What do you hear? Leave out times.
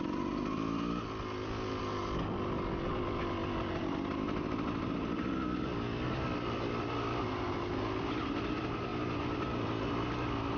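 Motorcycle engine being ridden hard, its pitch climbing and dropping again and again as the throttle is opened and rolled off through the gears.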